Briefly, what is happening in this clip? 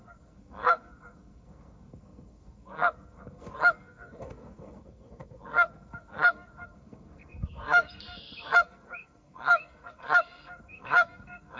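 Canada geese honking.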